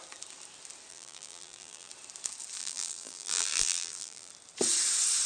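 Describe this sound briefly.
Beef ribeye steak searing on a hot flat-top griddle.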